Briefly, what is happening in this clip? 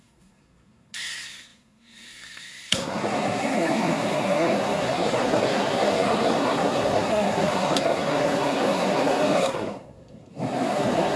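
Handheld butane kitchen torch burning with a loud, steady hiss as its flame caramelises sugar on halved bananas.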